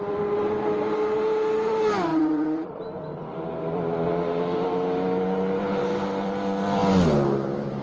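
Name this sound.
motorcycle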